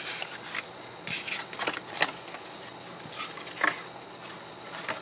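Red cardstock handled and folded by hand: scattered soft rustles and light taps of card, the sharpest about three and a half seconds in.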